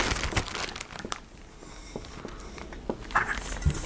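Plastic bag crinkling as it is handled, loudest in the first second or so, then a few light knocks as the aluminium cookset pieces are moved on the table.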